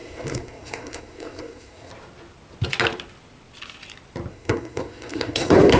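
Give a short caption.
Small clicks and rustles of thin telephone wires being handled and pushed into the plastic IDC terminals of a BT78A junction box.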